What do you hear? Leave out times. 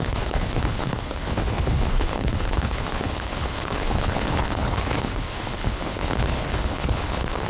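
Heavy rain falling steadily, with many sharp, irregular taps of drops striking close by.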